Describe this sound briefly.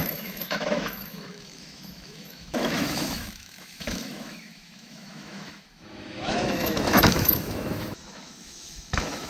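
Mountain bike ridden fast along a dirt trail: tyres rolling and skidding over loose dirt in repeated loud surges, with sharp knocks from the bike over bumps.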